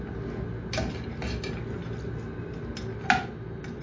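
A spatula stirring mutton pieces in water in a pressure cooker pot, scraping and knocking against the metal sides a few times. The loudest knock comes a little after three seconds in and rings briefly.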